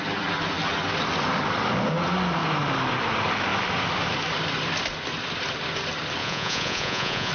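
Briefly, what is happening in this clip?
Truck engine running steadily.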